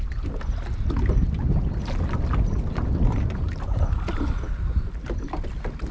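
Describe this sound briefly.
Strong wind buffeting the microphone: an uneven low rumble with small scattered clicks.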